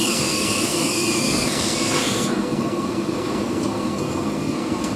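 A power drill runs for about two and a half seconds at the start, its whine dipping in pitch under load and then stopping abruptly. A steady machinery drone continues underneath throughout.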